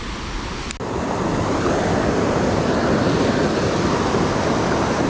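Fast river water rushing steadily, a loud even noise that jumps louder about half a second in.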